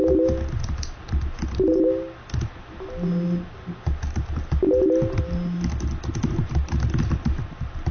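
Computer keyboard typing: a quick, uneven run of key clicks as a short sentence is typed. About five brief low tones, the loudest sounds here, come in over the clicks every second or two.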